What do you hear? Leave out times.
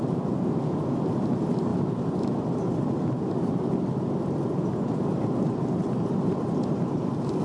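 Steady cabin noise inside an Airbus A340-300 on approach with flaps extended: an even, unbroken rush of airflow and engine noise with no distinct events.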